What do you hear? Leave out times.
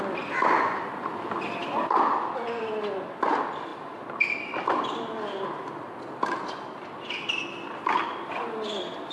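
Tennis rally on a hard court.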